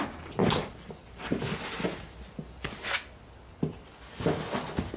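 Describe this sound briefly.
Motorcycle luggage being packed and strapped down by hand: rustling of fabric dry bags, soft thuds as bags are set on the seat, and a few sharp clicks.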